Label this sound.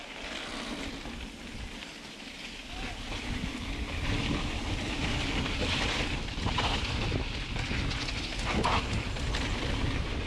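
mountain bike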